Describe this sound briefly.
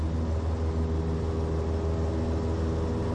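Cessna 172's piston engine and propeller at full power, heard from inside the cockpit during the take-off roll and climb-out: a loud, steady drone.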